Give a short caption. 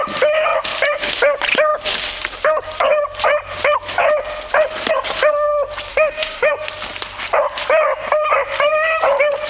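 Beagle hounds giving tongue while running a scent line.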